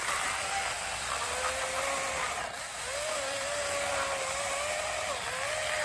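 Wild Badger 20-volt cordless electric chainsaw running under load, its 12-inch chain cutting through a 5–6 inch firewood log. The motor's steady whine dips in pitch a few times as the chain bites into the wood.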